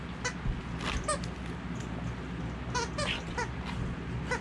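Dog squeaky toy being chewed by a German Shepherd: short, irregular squeaks, some sliding in pitch, with a few sharp clicks between them.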